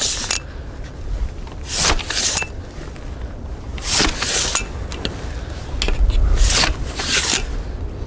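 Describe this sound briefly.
A long-handled pole pruner working in a bare cherry tree's crown.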